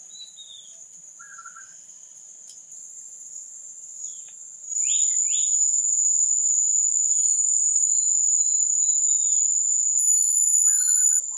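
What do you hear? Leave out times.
A loud, steady, shrill chorus of forest insects.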